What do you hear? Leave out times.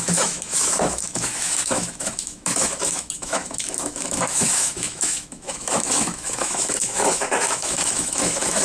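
Cardboard shipping carton being handled and opened: scissors cutting and scraping through packing tape, with irregular rustling, scraping and clicking of cardboard.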